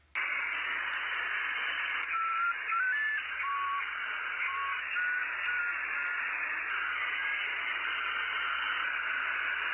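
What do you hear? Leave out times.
Radio receiver static while scanning frequencies.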